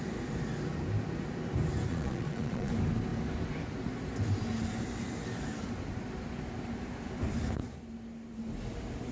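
Cincinnati Milacron Magna MTS 55 hydraulic toggle injection molding machine running through its cycle. A steady mechanical hum from its hydraulic power pack has a tone that comes and goes with a few low thumps. The sound drops suddenly for about a second near seven and a half seconds in.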